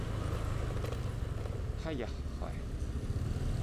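Steady low wind and road rumble on an action camera's microphone while riding a Honda Vario scooter through traffic, with a short bit of voice about halfway through.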